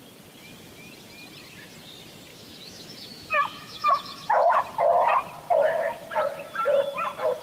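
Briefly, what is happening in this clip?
A pack of beagles baying.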